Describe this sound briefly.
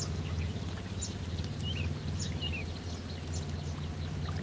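A steady low hum runs throughout.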